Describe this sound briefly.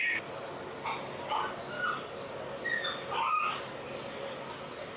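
Outdoor ambience of crickets chirping steadily.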